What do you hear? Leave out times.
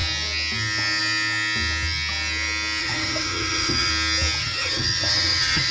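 Cordless electric pet hair clipper running steadily as its blade cuts through a Maltese's curly coat.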